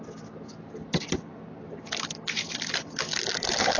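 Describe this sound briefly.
Scattered faint clicks and taps of cards being handled.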